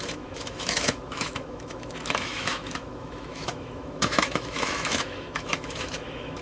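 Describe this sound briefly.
Aluminium foil crinkling and crackling in irregular bursts as a baked foil packet is pulled open by hand.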